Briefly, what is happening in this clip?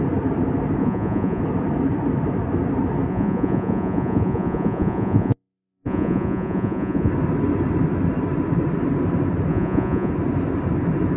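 Steady jet airliner cabin noise in cruise, the turbofan engines and airflow heard from inside the cabin as an even low rumble with a faint steady whine.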